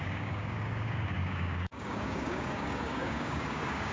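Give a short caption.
Steady city road traffic noise.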